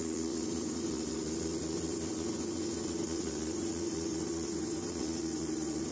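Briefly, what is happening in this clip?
Rebuilt three-rotor Mazda 20B rotary engine idling, the exhaust pulsing unevenly at the tailpipe.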